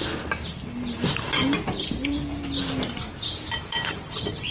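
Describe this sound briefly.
Chopsticks and spoons clinking against bowls and plates during a meal: a dozen or so scattered, irregular clinks.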